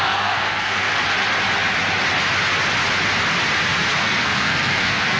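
Massed crowd in a large hall shouting its answer and cheering as one steady, unbroken roar. It is heard through the hiss of an old archival recording.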